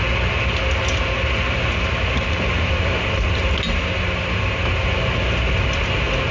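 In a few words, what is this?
pump motor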